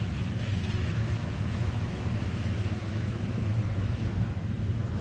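Motocross race bikes running on a dirt track, many engines together in a loud, steady drone.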